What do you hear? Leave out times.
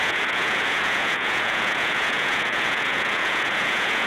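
Heavy hail falling with rain, a loud, steady hiss of countless small impacts that does not let up.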